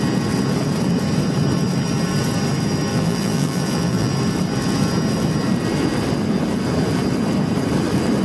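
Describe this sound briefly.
Onboard sound of a Mini Talon RC plane in flight: its Sunnysky 2216 brushless motor driving an APC 9x6 propeller at steady cruise. A dense low rush of noise sits under a thin, steady high whine, with no change in throttle.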